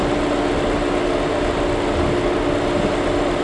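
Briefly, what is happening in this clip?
Car being driven at a steady pace: engine and tyre noise with a constant hum of several steady pitches.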